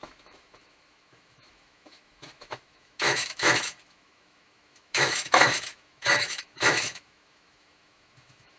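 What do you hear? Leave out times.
Two-stroke engine of a 1958 McCulloch Mac 35A chainsaw. A few short noisy bursts and clicks come first.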